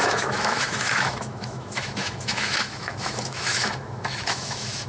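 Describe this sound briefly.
Rustling and scattered clicks of handling as things are moved about.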